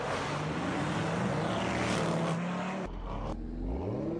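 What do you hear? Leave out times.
Supercharged V8 of a 1600 hp Dodge Challenger running on a chassis dyno.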